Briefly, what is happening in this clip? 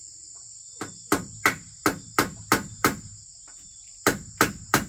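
Hammering.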